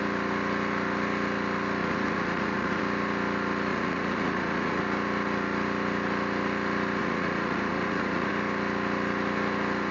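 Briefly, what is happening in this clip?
Pressure washer running steadily, its motor and pump humming under the hiss of the high-pressure water jet striking the wooden deck steps.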